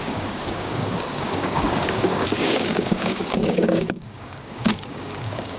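Steady wash of shoreline surf and wind noise on the microphone. About four seconds in it turns muffled, with a couple of sharp knocks, as the camera is handled against cloth.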